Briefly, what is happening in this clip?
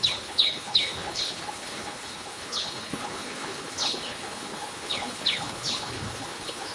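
Small birds chirping: many short, high, quick down-slurred chirps in irregular clusters, with a faint fast, even ticking underneath.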